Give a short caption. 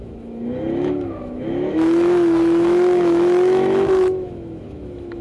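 Corvette C7's 466 hp V8, heard from inside the cabin, accelerating hard on track: long loud pulls with the engine note climbing slowly, broken by brief drops where the throttle is lifted or a gear is changed.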